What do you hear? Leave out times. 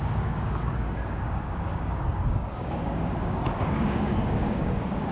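Road traffic.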